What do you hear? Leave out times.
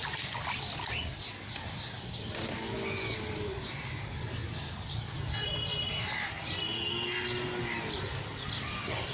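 Birds calling.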